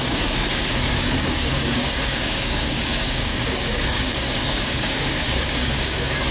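Diced onion, bell pepper and pineapple sizzling steadily in a nonstick wok as they are stir-fried with a wooden spatula.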